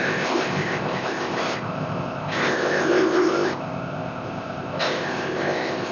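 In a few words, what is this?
sandpaper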